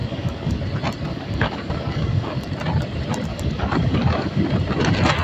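Suzuki Gixxer motorcycle engine running under way at about 65 km/h, picking up speed, with wind rushing over the handlebar-mounted phone microphone.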